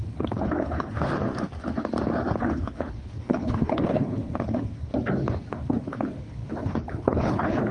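An animal moving about close by on a straw-covered floor: irregular rustling, scuffing and light pattering steps, with scattered small clicks.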